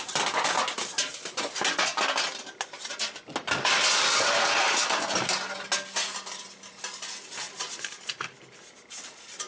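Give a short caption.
Small steel press dies and a hand tool clinking and rattling against the snap press and the bench as its die sets are changed. The clatter comes in two long spells separated by a quieter pause.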